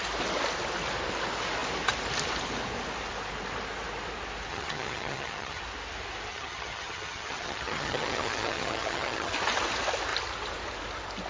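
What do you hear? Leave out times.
Small waves lapping on calm shallow water, mixed with wind, swelling louder a few times.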